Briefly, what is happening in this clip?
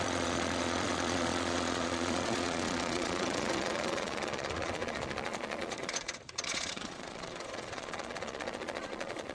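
Four-cylinder engine of a 1936 Allis-Chalmers tractor, just started, running steadily.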